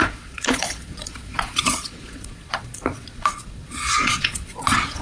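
Close-miked chewing of raw seafood: wet mouth clicks and crunches at irregular intervals.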